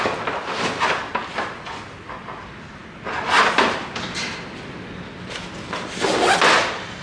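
Cordura nylon pack and its webbing straps rustling and swishing as they are handled and turned over on a table, in three main bursts about three seconds apart.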